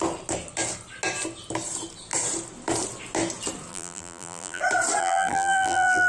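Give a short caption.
Wooden spatula stirring and knocking against a metal kadai, a quick run of scrapes and taps.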